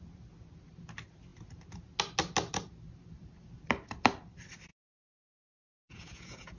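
Sharp little clicks and taps from handling a card panel and a small jar of embossing powder on paper: a quick run of about five about two seconds in, and three more a second and a half later. The sound then cuts out completely for about a second.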